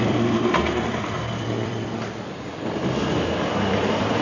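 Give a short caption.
O scale model tram running on the layout's track: a steady electric motor hum with rolling wheel noise from the rails.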